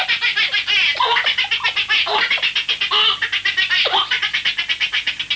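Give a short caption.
A man in a fit of helpless, high-pitched laughter.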